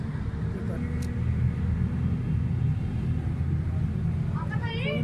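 Suzuki Alto 1000cc VXR carburetted engine idling steadily with its rocker cover off, a low even hum. The mechanic finds its tappet clearances fully closed, which he ties to the car's heavy petrol consumption.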